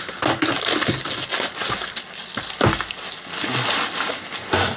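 Clear plastic shrink-wrap crinkling and tearing as it is stripped off a sealed trading-card box, in irregular sharp crackles.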